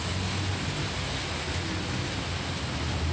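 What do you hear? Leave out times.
Heavy rain falling in a steady hiss, with car engines running on the wet road underneath.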